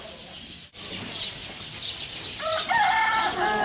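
A rooster crowing once in a long, held call over a steady hiss of background noise, starting past the middle.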